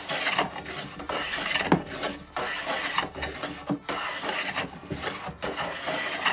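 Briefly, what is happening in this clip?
Stanley Bailey No. 27 transitional jack plane, a wooden body with an iron frame, planing a board in repeated rasping strokes and peeling off full shavings. It is a sign that the freshly sharpened, restored plane cuts well.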